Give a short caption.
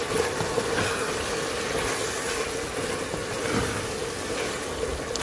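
Mutton liver frying in masala with spring onions in an aluminium pressure cooker pan, sizzling steadily as it is stirred with a wooden spatula, at the bhuna stage. A steady hum runs underneath, with a few sharp clicks.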